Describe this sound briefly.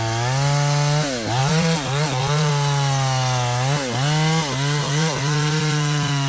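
Two-stroke chainsaw cutting into the base of a teak trunk at full throttle, its pitch dipping and recovering as the chain bites into the wood.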